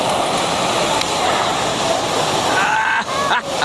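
Water rushing and splashing steadily through a log flume ride's channel. Near the end a person's voice cuts in over it.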